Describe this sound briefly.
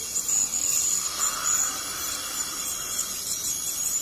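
Ultrasonic dental scaler running with its water spray, a steady high-pitched hiss and whine as the tip scales heavy tartar off the lower front teeth.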